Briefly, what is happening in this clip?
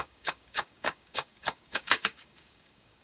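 Deck of tarot cards shuffled overhand.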